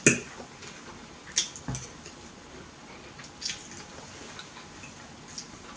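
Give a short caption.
Metal fork clicking and scraping on a plate of food during eating, a few scattered sharp clicks at uneven times.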